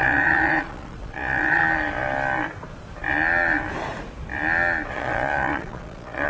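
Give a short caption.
Tamaraw (Mindoro dwarf buffalo) calling.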